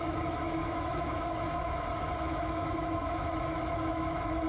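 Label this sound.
propane torch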